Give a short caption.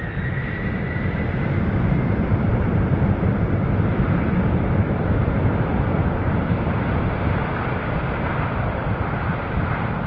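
Boeing 767-400ER's twin jet engines at takeoff power during the takeoff roll.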